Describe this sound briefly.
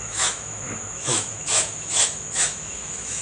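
A steady high-pitched trill, like an insect chirping continuously.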